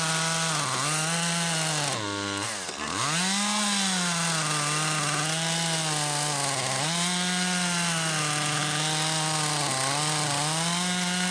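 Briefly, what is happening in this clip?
Echo CS-2511T top-handle chainsaw, a small two-stroke, cutting through a dead log, its revs dipping and recovering several times as the chain bites.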